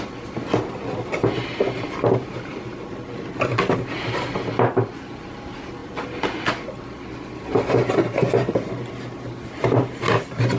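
Laser-cut MDF panel box being taken apart by hand: panels lifted, slid and set down, with scattered light wooden knocks, clicks and rubbing, a few in quick clusters near the end.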